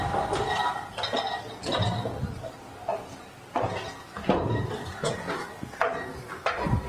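Irregular metallic clinking and clattering, a quick run of sharp knocks with short ringing tones.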